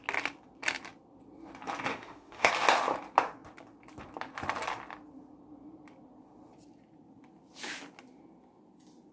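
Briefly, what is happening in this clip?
Repeated bursts of crinkling and rattling as cat food is portioned into a clear plastic tray: a cat-food pouch crinkling and dry kibble rattling out of a small jar.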